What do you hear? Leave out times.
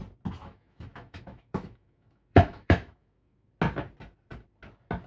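Plastic TV speaker assembly being prised off its push-in bung mounts and handled on the back of a flat-screen TV: a series of sharp plastic clicks and knocks.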